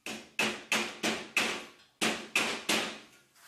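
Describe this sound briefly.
Rubber mallet knocking a steel cross beam down into the slotted uprights of boltless steel shelving. Four runs of quick, sharp knocks, several to a run, with short pauses between.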